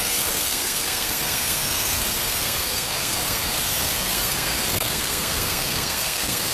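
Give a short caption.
Router spindle of a DIY CNC machine running steadily with its 2 mm straight bit engraving a fill pocket into foam: an even, unbroken hiss.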